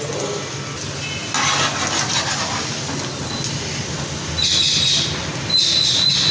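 Oil sizzling and crackling under a stuffed paratha frying on a flat tawa. It starts suddenly about one and a half seconds in and swells twice near the end.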